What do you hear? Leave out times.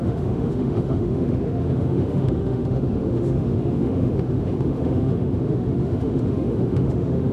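A steady, loud rumble of an airliner's turbofan engines and rushing air, heard inside the cabin during the takeoff roll.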